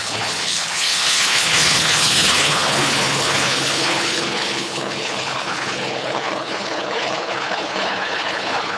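Mustang-style propeller aircraft taking off at full power. Its engine gets louder about a second in as it passes, then drops in pitch and level as it climbs away.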